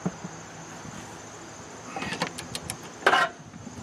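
Torque wrench ratchet head clicking on a mower blade nut as the handle is worked to tighten it, with scattered short clicks and one louder knock about three seconds in.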